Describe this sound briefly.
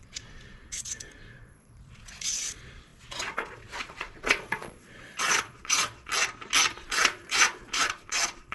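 Hand ratchet with a T20 Torx bit clicking as it runs in the screws of a fuel pump access plate.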